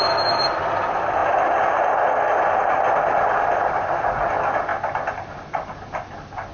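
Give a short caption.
H0-scale model diesel locomotive (BRAWA V36) running along the track.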